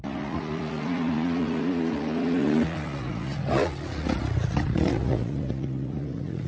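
Motocross dirt bike engine held at high revs. About two and a half seconds in its note falls as the throttle is closed for a jump, then it is revved again in short blips. The sound cuts off suddenly near the end.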